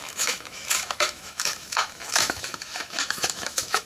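Plastic blister of a Hot Wheels die-cast toy card being pried and peeled off its cardboard backing by hand: irregular crackles and sharp clicks of bending, tearing plastic and card.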